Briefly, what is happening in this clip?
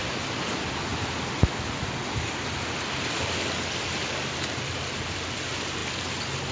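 Small sea waves washing in over the shallows, a steady foaming hiss of surf.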